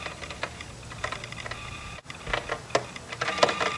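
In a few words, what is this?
ticking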